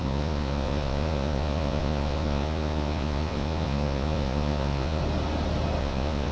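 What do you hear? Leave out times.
Cessna 152's four-cylinder Lycoming engine and propeller running steadily in cruise, heard inside the cockpit as a constant drone.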